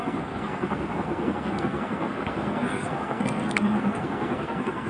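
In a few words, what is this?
background noise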